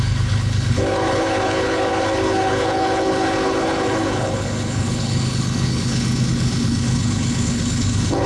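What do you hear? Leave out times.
CSX diesel locomotive approaching.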